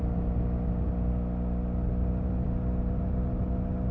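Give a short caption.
Motorcycle engine and exhaust at a steady cruise, recorded on board.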